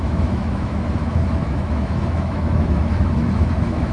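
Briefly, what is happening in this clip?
Volvo 9600 buses running at highway speed: a steady low rumble of engine and tyres on the road.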